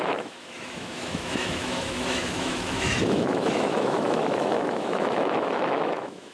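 Wind buffeting a camera microphone carried on a moving bicycle. It drops away briefly about half a second in and again near the end.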